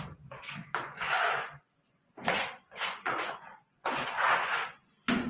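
Putty knives scraping as wall putty is worked: blade against blade and on the rim of the putty bucket, in a series of short scraping strokes with a couple of brief pauses.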